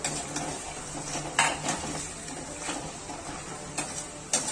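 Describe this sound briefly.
Peanuts frying in hot oil in a stainless steel kadhai, a steady sizzle, with a perforated steel skimmer clinking and scraping against the pan a few times as the fried peanuts are scooped out.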